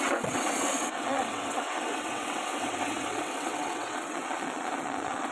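JG 25 multi-purpose chopping machine running steadily as pieces of cassava are fed into its hopper, with a sharp crack under half a second in as a piece hits the blades.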